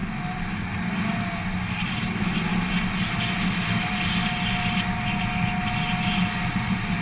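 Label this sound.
car engine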